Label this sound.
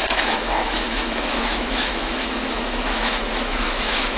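paper rustling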